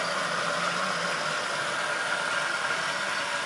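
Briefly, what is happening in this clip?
Model railway train running on its track: a steady whirr and rattle of the locomotive and its string of goods wagons rolling over the rails.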